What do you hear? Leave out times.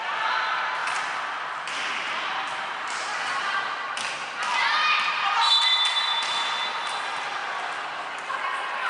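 Women's volleyball rally in a gymnasium: players and spectators shouting and calling in high voices through the play, with short sharp hits of the ball on hands and floor.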